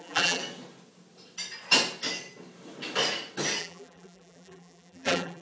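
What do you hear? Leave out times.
About six short clatters of dishes and a dishwasher being handled, over a steady low hum.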